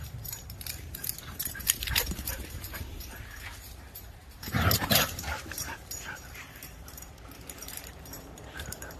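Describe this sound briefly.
Siberian huskies panting as they play, with several sudden louder sounds.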